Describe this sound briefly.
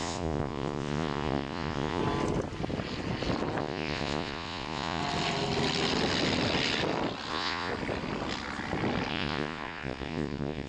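Two Van's RV-7 light aircraft flying aerobatics overhead, their piston engines and propellers droning steadily, the pitch rising and falling as they manoeuvre.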